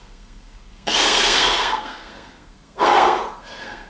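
A man breathing out hard through the mouth under exercise effort, twice: a long forceful exhale about a second in and a shorter one about three seconds in.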